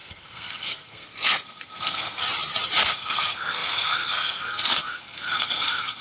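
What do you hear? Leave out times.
Irregular crunching and rustling of grass as it is cut by hand and stepped through, with scattered clicks.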